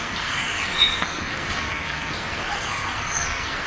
by garages on Portland
contentious site for young people on Portland.